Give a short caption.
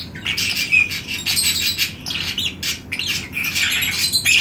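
Lovebirds chattering: rapid, high chirps and squeaks in dense runs that swell and fade, with short clicks mixed in.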